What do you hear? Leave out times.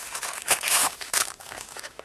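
Foil wrappers of trading-card packs crinkling and rustling as hands pull them out of a box and handle them, with many sharp crackles along the way.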